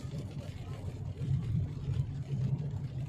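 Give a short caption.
Steady low engine and road drone heard from inside a moving car on a wet road.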